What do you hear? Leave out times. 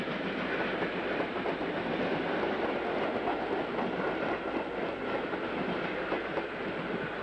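Steam-hauled passenger train passing close by.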